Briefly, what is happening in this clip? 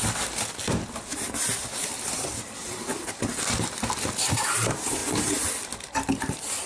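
A cardboard shipping box handled and opened: a utility knife slitting the packing tape in several long rasps, among scrapes and knocks of the cardboard.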